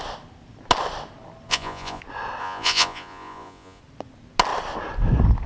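Pistol shots fired close by, from the shooter's position: two single shots about a second apart, a fainter crack, a quick pair, then one more. A low rumble follows near the end.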